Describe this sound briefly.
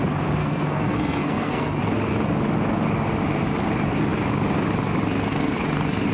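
HAL Light Combat Helicopter flying low, its rotor and twin Shakti turboshaft engines giving a steady loud drone with a high whine.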